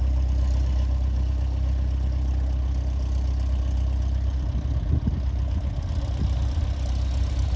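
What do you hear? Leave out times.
Aircraft engine noise on an airport ramp.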